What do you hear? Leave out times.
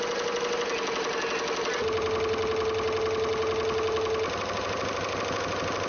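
Ricoma MT-1501 15-needle embroidery machine stitching a logo onto a hooded sweatshirt. A few scattered clicks come first.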